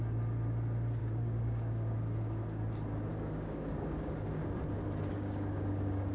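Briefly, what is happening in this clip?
Renault Clio 2 RS four-cylinder engine running steadily while driving on a circuit, heard from inside the cabin.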